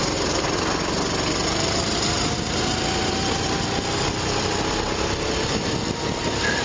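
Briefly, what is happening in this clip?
The 390cc single-cylinder Honda four-stroke engine of a Sodi rental kart, driven hard through a fast lap, its revs falling into the corners and climbing again out of them.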